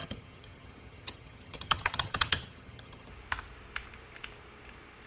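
Typing on a computer keyboard: a few keystrokes at the start, a quick run of them about one and a half seconds in, then scattered single key presses.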